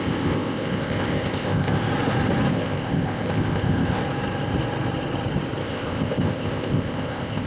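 Motor scooter riding along a road: its engine running steadily, mixed with wind and road noise.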